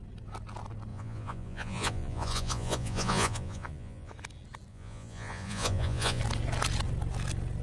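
Car engine running low and steady while its tyre rolls over and crushes plastic cups and small plastic objects, with many sharp cracks and crunches of breaking plastic. The engine gets louder about two-thirds of the way through.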